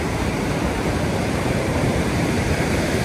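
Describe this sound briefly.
Sea waves breaking and washing up a sandy beach.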